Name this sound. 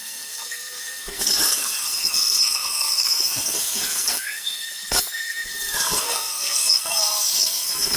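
table saw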